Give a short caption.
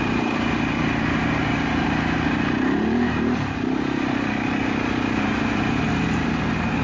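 Arctic Cat ATV engine running at low speed through mud, heard from the rider's seat. The note holds steady with small pitch shifts and rises briefly in a quick rev late on.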